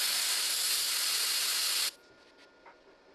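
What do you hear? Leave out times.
Plasma cutter cutting through a steel truck frame rail: two stretches of loud, steady hiss that start and stop abruptly.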